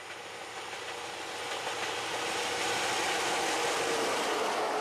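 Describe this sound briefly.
A single locomotive running light approaches along the track and passes close by.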